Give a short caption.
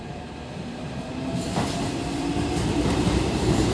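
A red Keikyu electric train moving along the platform, wheels rumbling on the rails under a whine that rises and falls in pitch.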